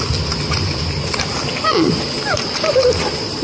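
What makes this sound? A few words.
porcupine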